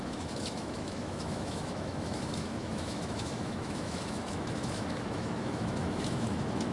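Steady outdoor background noise: a low rumble with hiss, and faint brief ticks high up; the level rises a little near the end.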